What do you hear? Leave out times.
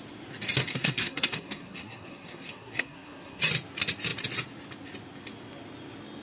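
A brush scrubbing stainless steel gas stove burner rings.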